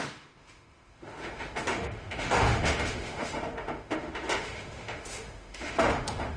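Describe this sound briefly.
A hammer striking the metal pump housing of a pressure washer again and again, trying to knock the pump loose from the engine shaft. The blows come in bursts.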